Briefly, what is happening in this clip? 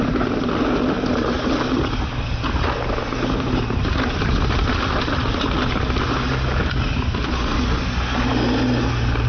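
Mountain bike ridden down a dirt trail: wind rushing over the camera's microphone, with the tyres rolling and the bike rattling, in continuous surges.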